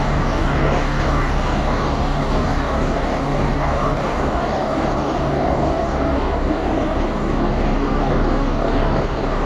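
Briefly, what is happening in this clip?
MAN TGS 26.440 hooklift truck's diesel engine idling steadily.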